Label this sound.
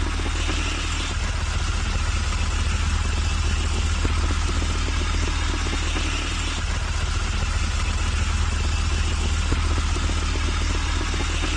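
vehicle engine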